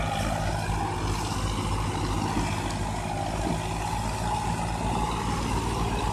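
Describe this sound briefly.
Two three-cylinder diesel tractor engines, a Ford 3610 and a Massey Ferguson 240, running hard under heavy load as they pull against each other on a chain, a steady low throb with no let-up.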